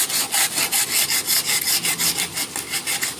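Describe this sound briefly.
Sandpaper rubbed by hand along a forest red gum didgeridoo: quick back-and-forth rasping strokes in two long runs, with a pause and a few short touches between them.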